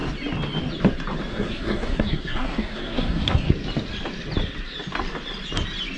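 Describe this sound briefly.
A flock of cave swallows calling, many short falling chirps overlapping without pause. A few sharp taps stand out.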